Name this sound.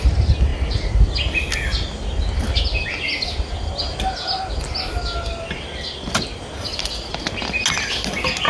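pickaxe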